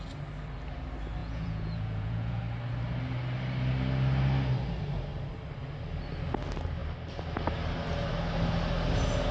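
A motor vehicle engine running close by, a low hum that swells, fades and swells again. Two sharp clicks come about two-thirds of the way through.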